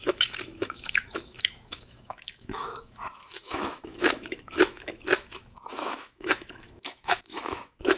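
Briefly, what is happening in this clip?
Close-miked mouth sounds of eating spicy stir-fried octopus with bean sprouts: a continuous run of crunching bites and chewing, with a few short pauses.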